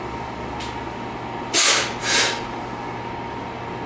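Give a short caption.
A man's short, forceful breaths as he does kettlebell goblet squats, breathing hard to brace.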